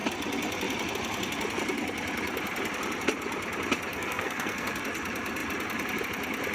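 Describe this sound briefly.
Bamboo train's small engine running steadily as the platform rattles along the rails.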